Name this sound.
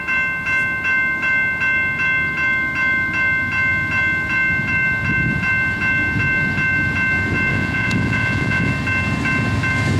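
crossing bell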